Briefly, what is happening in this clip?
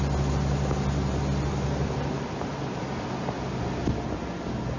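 Heavy military truck engine of a Pacific tractor running as it drives, a steady low hum that changes abruptly at several cuts.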